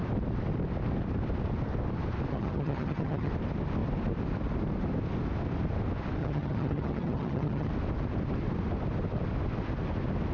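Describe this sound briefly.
Steady rush of wind and tyre noise from a car driving at highway speed, with wind buffeting the microphone.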